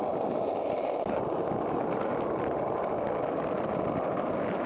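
Skateboard wheels rolling over asphalt: a steady, loud, unbroken rumble.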